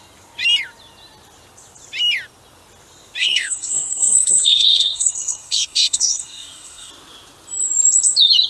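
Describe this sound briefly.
Birds chirping and calling in bursts with short pauses: high chirps and trills.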